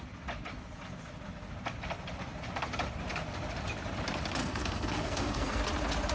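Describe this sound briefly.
A 15-inch-gauge steam locomotive hauling carriages runs past, with clicking and rattling from the wheels on the track that grows louder as it comes near.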